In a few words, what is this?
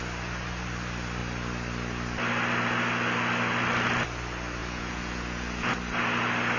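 electrical hum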